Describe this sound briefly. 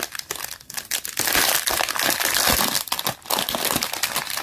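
Clear plastic packaging of a diamond painting kit crinkling and rustling as hands handle it: the canvas's plastic wrapping and the small plastic bags of drills.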